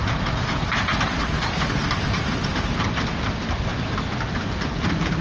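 Distant narrow-gauge train running along its track: a faint clatter of scattered irregular clicks over a steady low rumble.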